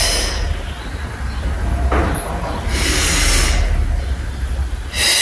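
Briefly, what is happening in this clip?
A woman's paced breathing during Pilates teaser roll-ups.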